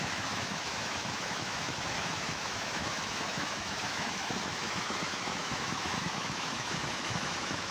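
Heavy rain downpour: a steady hiss of rain falling on a flooded concrete yard, mixed with runoff pouring down a stone wall.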